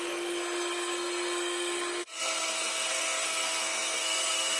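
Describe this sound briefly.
Electric stand mixer with twin beaters running steadily, whipping butter and icing sugar into buttercream.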